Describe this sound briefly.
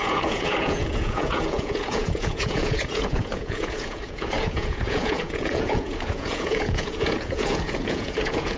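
Bicycle on 700x38c tyres riding over rough, rocky ground: a dense run of irregular clicks and rattles from the tyres and frame.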